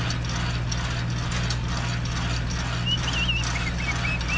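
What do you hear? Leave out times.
Semi truck's diesel engine running steadily.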